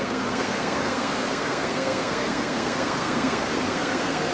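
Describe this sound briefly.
Touch-free car wash's onboard dryer blowing air over a car: a steady rushing of air with a faint, even fan hum.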